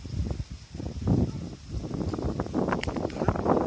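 Wind rumbling on the microphone, with irregular rustling crackles that grow busier after about a second.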